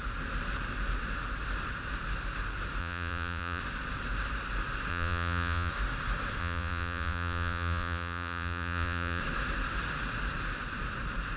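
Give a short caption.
Wind rushing over a helmet-mounted microphone, with the steady drone of a touring motorcycle's engine and tyre noise while riding along at road speed.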